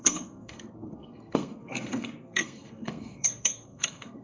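Chuck key turning in the toothed keyed chuck of a Black+Decker 550 W hammer drill, tightening a drill bit: about ten irregular metallic clicks and clinks as the key's gear teeth work against the chuck's gear ring.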